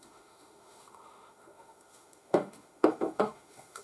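Eating at a table: quiet for the first couple of seconds, then four sharp clicks in quick succession past the middle, from a fork and glass tableware and mouth sounds while eating noodles.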